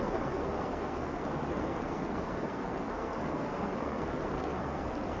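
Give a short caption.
A shallow, rocky river rushing over stones in riffles: a steady, unbroken rush of flowing water.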